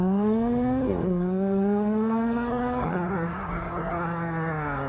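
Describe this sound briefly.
Audi RS3 8V's turbocharged 2.5-litre five-cylinder engine, breathing through a 3.5-inch valved straight-pipe stainless exhaust, accelerating hard away.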